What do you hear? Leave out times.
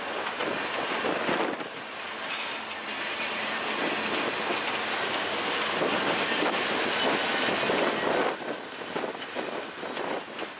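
A freight train passing close by.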